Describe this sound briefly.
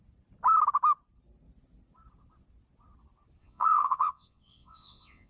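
Zebra dove (perkutut) cooing.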